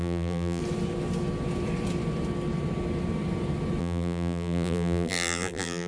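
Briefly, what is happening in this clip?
Airbus A321 cabin noise on the ground before takeoff: the jet engines running at idle with a steady hum and a couple of steady tones over a low rumble.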